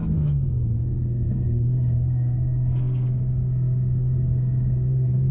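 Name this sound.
car engine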